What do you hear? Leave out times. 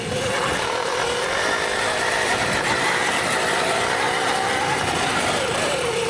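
Electric dirt bike's motor whining, its pitch rising and falling with the throttle, over a steady rush of wind and tyre noise.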